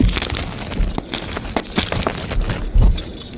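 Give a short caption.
Dyed gym chalk blocks crunching and crumbling as they are squeezed and broken apart in the hands, a dense, continuous run of crackles and crunches, played back sped up.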